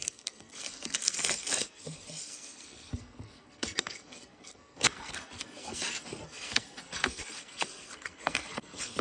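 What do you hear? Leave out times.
Hands handling a white cardboard phone box, with a run of sharp clicks, taps and scraping rustles as the sleeve and flaps are worked open.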